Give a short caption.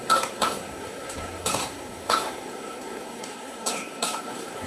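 Metal spatula knocking and scraping against a wok while stirring crabs in simmering sauce.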